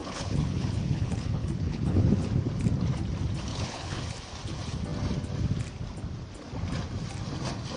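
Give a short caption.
Wind buffeting the microphone in uneven gusts, with sea water washing against the rocks.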